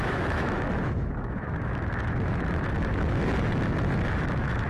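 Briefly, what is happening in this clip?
Air rushing over the microphone of a camera mounted on a flying RC glider: a loud rushing noise with no motor tone.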